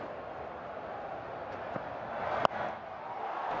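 Stadium crowd noise with a single sharp crack of bat on cricket ball about two and a half seconds in. The crowd then grows louder as the ball goes up.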